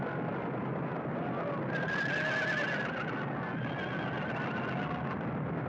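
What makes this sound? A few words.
horse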